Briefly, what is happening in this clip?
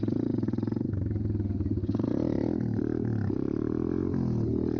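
Apollo RFZ 125 pit bike's single-cylinder four-stroke engine running under way, its note rising and falling again and again as the throttle is worked.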